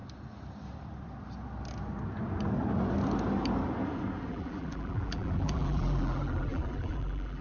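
A motor vehicle passing close by: engine and road noise that swells, eases and swells again before fading. A few faint clicks sound over it.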